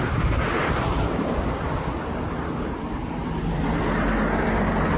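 Wind rushing over a hand-held phone's microphone, mixed with road traffic noise, growing louder about four seconds in.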